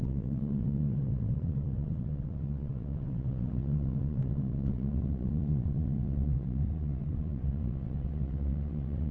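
Car wash air-dryer blowers running: a loud, steady rush of air, heard from inside the car's cabin.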